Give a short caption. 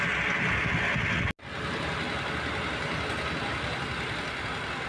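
Concrete mixer trucks' diesel engines running steadily.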